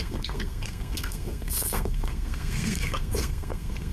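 Close-miked biting and chewing of Hershey's almond chocolate ice bars: a run of short, sharp crackles as the chocolate shell breaks, with chewing in between.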